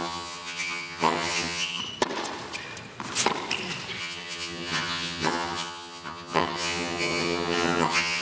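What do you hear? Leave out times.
Tennis ball struck by rackets in baseline rallies on a hard court: a long series of sharp pocks, with short high shoe squeaks in between.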